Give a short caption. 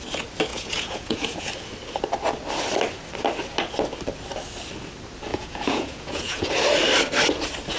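Cardboard packaging being opened and handled: an irregular run of scrapes, rustles and light taps as the box flaps and inner cardboard tray are slid out and pulled apart.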